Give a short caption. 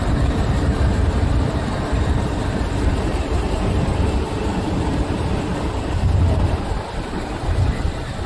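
Diesel engines of large trucks running.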